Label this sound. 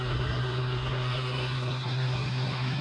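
tractor engine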